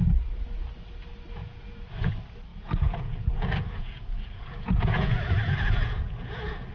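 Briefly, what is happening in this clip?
Radio-controlled scale rock crawler picking its way through a rocky creek: irregular knocks and clatters of its tyres and chassis on wet rock, with splashes of water and low rumbling surges.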